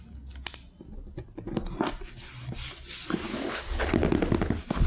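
Fingers pressing and rubbing stickers onto a kraft paper mailer: a few crisp paper clicks at first, then rustling and crackling of the paper that grows louder in the second half.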